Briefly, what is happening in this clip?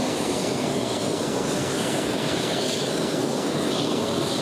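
Hot air balloon's propane burner firing.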